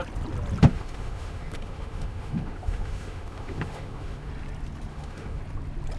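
Wind and small waves lapping against the hull of a small boat, with one sharp knock about a second in and a few fainter knocks later.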